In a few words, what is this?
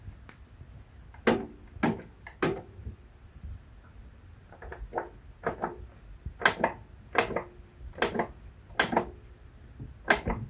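push button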